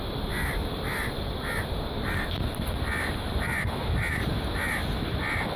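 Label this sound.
crow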